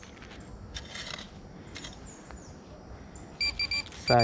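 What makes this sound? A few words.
pinpointer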